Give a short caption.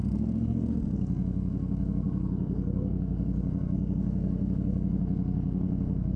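The V4 engine of a 2006 Honda VFR800 Interceptor, fitted with a Two Brothers Racing exhaust, running on the move.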